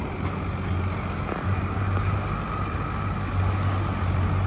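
Outboard motor of an inflatable rescue boat running steadily, a low, even engine hum.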